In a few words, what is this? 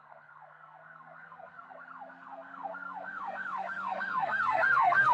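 siren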